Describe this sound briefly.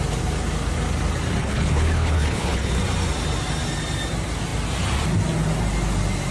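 Market background noise: a steady low engine rumble with indistinct voices mixed in.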